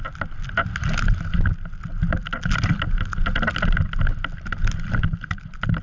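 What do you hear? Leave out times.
Drift trike running over snow: a constant low rumble with frequent rattling knocks from bumps and a steady high hum throughout, with wind on the microphone.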